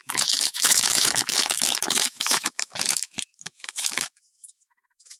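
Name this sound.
foil wrapper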